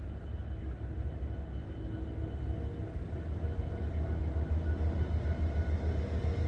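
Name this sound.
diesel locomotive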